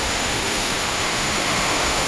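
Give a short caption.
Flux-cored arc welding overhead: the arc's steady crackling hiss.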